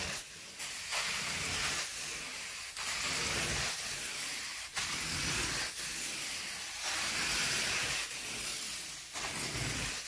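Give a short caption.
Carpet-cleaning extraction wand sucking water and dirt from a pre-treated carpet, a loud steady hiss of suction that swells and fades as the wand is pushed and pulled in strokes.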